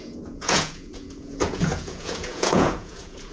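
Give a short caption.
Cardboard packaging being handled as a solar panel is unboxed and slid out of its large box. Irregular scraping and rustling, with frequent sharp knocks and a few dull thuds.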